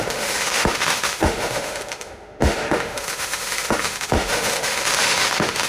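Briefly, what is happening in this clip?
Fireworks going off shot after shot.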